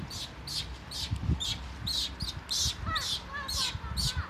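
Birds chirping: a steady run of short high chirps, about three a second, with lower down-slurred calls joining about three seconds in. Low rumbling thumps on the microphone sit underneath, the strongest about one and a half seconds in.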